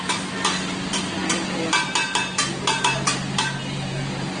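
A flat metal spatula clacking against a hot iron griddle, about three strikes a second as it chops and turns frying food, over a steady sizzle. The strikes stop about three-quarters of the way through, leaving only the sizzle.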